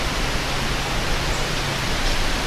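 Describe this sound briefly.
Steady rushing hiss of wind on the microphone, with a low rumble underneath and a rustle of dry woodland through it.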